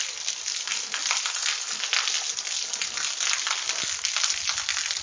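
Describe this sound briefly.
Light rain falling and pattering, a steady hiss of many fine ticks.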